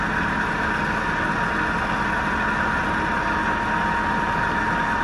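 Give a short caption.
All-geared head of a Falconi radial drilling machine running, with the spindle turning and feeding down under power feed. It makes a steady mechanical hum with a constant gear whine.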